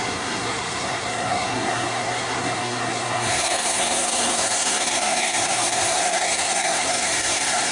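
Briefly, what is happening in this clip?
Ridgid table saw running with a steady hum.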